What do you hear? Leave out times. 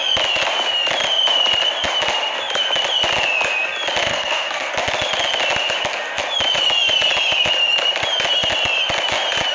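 Multi-shot fireworks cake firing continuously: a dense crackle of rapid pops and bangs.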